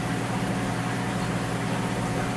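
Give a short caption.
Aquarium pump humming steadily over an even hiss, with no change.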